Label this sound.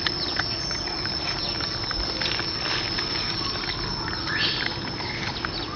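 monkey chewing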